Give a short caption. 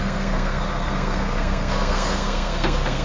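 Concrete mixer truck's diesel engine running steadily as the truck is maneuvered into position for the pour.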